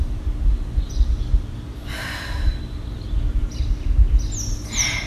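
A woman exhaling hard twice, about one and a half seconds in and near the end, while working through leg lifts, over a steady low rumble. A few faint high chirps come near the end.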